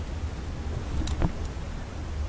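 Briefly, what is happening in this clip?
Scattered clicks of a computer keyboard and mouse.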